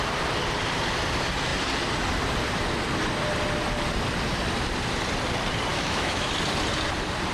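Steady road traffic noise: a continuous even hiss with no distinct events.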